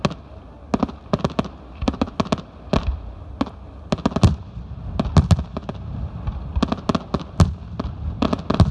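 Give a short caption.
Aerial firework shells bursting in rapid succession.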